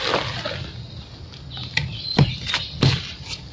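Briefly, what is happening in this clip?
A blade chopping and cutting at the base of a young bamboo shoot.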